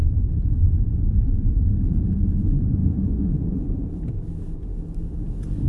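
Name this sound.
car interior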